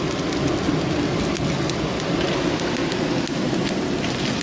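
Small wood campfire crackling, with scattered sharp pops over a steady hiss.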